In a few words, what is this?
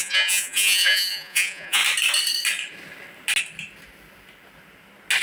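marbles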